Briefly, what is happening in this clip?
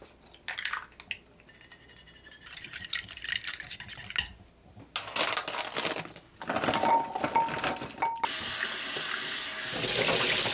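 Kitchen work sounds: clicks and knocks of a plastic lid snapped onto a small food container.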